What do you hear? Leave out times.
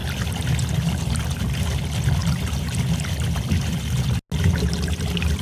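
Steady trickling, running water.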